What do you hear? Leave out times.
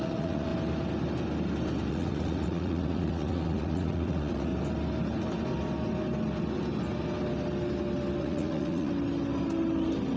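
Inside a LiAZ 5292.67 city bus under way: steady engine and road noise with a whining tone.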